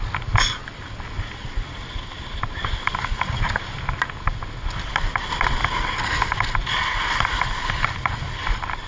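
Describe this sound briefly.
Skis scraping and swishing over cut-up snow through a run of turns, with sharp knocks now and then.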